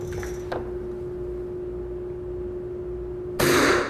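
A Beretta M9A3 CO2 BB pistol fires a single shot near the end: a sharp crack that dies away quickly.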